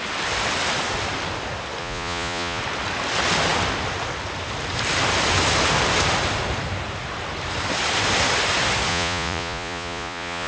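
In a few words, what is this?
lake waves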